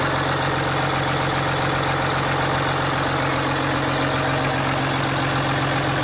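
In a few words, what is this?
diesel engine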